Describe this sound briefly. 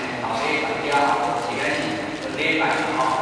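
Speech: one person talking steadily, likely the lecturer.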